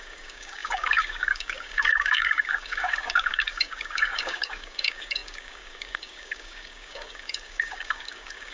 Hydrophone under the bridge on Sartai lake